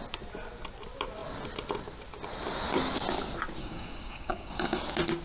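Small Phillips screwdriver working the battery-cover screw of a plastic handheld ultrasonic dog repeller: faint scratching and light clicks, with a sharper click near the end.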